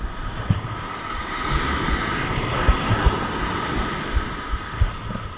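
Ocean surf breaking and washing up a sandy beach, a hiss that swells for a few seconds and then eases, with wind buffeting the microphone in low thumps.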